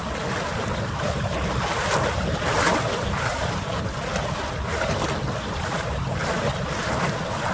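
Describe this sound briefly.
Wind buffeting the microphone over choppy harbour water, with irregular splashes of waves lapping, all sped up nearly threefold.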